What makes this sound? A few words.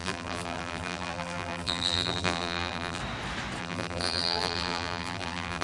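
tennis ball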